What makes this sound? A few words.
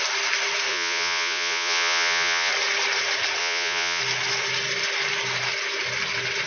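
frying chicken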